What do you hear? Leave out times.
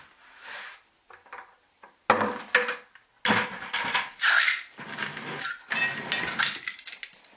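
Steel hand trowel scraping and scooping dry-pack deck mud (sand-cement mortar) across a concrete slab, in irregular short scrapes and knocks.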